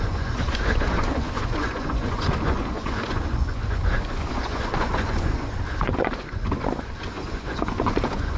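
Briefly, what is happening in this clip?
Mountain bike riding down a dirt trail: wind buffets the microphone and the tyres run steadily over the ground, with frequent knocks and rattles over bumps.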